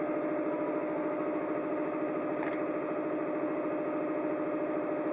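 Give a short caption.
EF66 DC electric locomotive standing still with its cooling blowers running.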